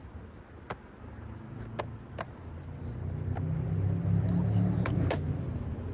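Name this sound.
skateboard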